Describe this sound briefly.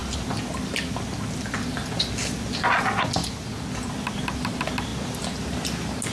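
Children chewing and biting breaded chicken nuggets close to the microphone: soft wet mouth clicks and smacks.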